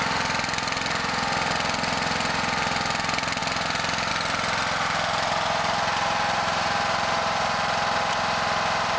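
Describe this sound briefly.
Husqvarna riding lawn mower's engine running steadily as the mower is driven around.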